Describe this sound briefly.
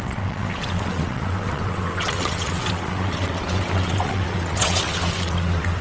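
Electric trolling motor running with a steady low hum, with several brief noises over it.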